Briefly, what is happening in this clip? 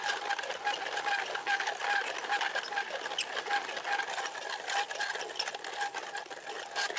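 18th-century beech-wood hand-cranked coffee mill grinding roasted dandelion roots.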